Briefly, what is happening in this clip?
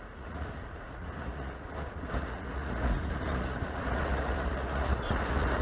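Wind rushing over the microphone of a moving motorcycle.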